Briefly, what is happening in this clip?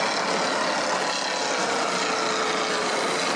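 Light aircraft engines running close by.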